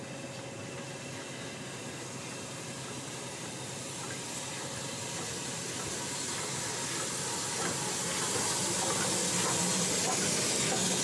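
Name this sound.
steam locomotive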